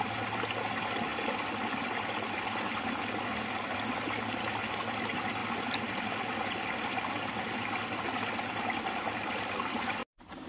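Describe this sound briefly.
Shallow stream of water running and trickling over boulders, a steady rush of water. The sound cuts between shots a few times.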